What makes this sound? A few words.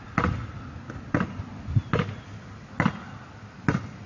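basketball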